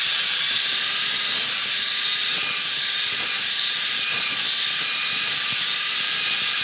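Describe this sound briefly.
Corded electric angle grinder running with a steady high whine and hiss as it sands and grinds wood.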